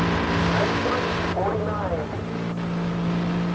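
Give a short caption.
Diesel locomotive engine running with a steady hum while pushing a snow spreader.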